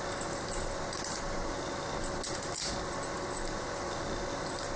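Light metallic clicks and ticks of a brass padlock cylinder and a thin steel tool handled in the fingers, with two sharper clicks about two and a half seconds in.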